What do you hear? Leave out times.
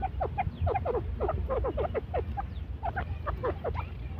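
Partridges (teetar) giving soft, rapid, repeated clucking calls mixed with short high chirps, over a low steady rumble.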